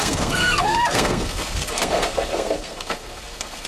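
Trees cracking and crashing down, wood snapping and splintering loudly. A person in the car gives a short two-part cry about half a second in, and the din eases after about three seconds as branches come down over the car.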